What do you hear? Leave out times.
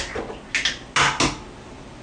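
Eggs cracked one at a time on the rim of a small earthenware bowl: a few sharp taps spread out with quiet between them, the shells breaking and the eggs dropping into the bowl.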